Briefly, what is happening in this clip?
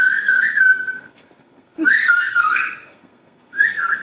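African grey parrot whistling.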